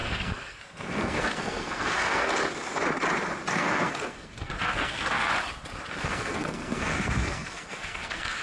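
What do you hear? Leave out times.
Skis scraping and carving over packed, chopped-up snow.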